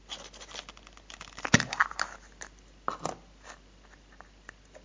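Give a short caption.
A hollow plastic surprise egg clicking and scraping in the hands as it is twisted open.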